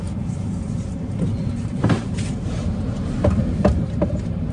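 Seat belt and body movements in a parked car's cabin: several sharp clicks and knocks, the loudest about four seconds in, over a steady low rumble.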